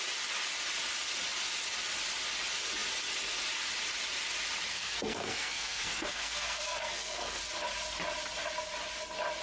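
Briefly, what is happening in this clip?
Sliced mushrooms and diced onions sizzling steadily as they sauté in butter in a nonstick skillet.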